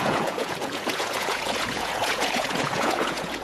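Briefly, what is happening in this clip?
Shallow tidal water splashing and lapping around a hand gathering wild Pacific oysters, with many small sharp clicks and knocks of oyster shell.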